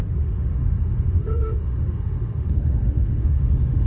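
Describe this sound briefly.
Steady low rumble of a Tata car driving, road and engine noise heard from inside the cabin.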